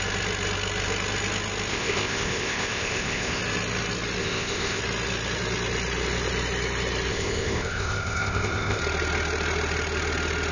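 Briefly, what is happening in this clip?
Freshly overhauled Volvo D7E six-cylinder turbo diesel in an L120F wheel loader idling steadily, heard close up from the open engine bay.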